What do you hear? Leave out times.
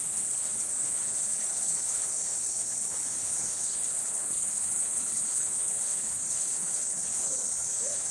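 Steady, high-pitched drone of summer insects, a dense chorus that shifts in pitch several times as individual insects join in and drop out.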